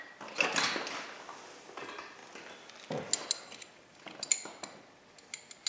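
Steel wrenches and hardware being handled, with a rustle and a dull knock followed by several sharp metallic clinks in the second half.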